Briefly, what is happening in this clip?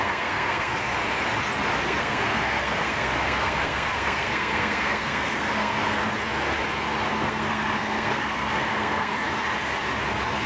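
Steady road and traffic noise of a moving car, heard from inside the vehicle.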